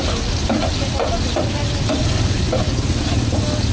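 A metal spatula scraping and clinking on a flat round steel griddle about twice a second, each stroke ringing briefly, over the steady sizzle of ham slices and onions frying.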